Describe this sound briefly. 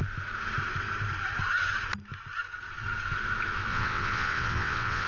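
Ride noise on an electric Honda CRF250R conversion crossing rough grassy ground: uneven rumble and buffeting, with a steady high whine and no engine note.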